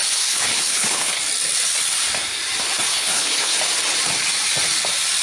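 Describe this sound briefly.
Husked coconuts knocking and a plastic sack rustling as they are handled by hand, with irregular clicks and rustles.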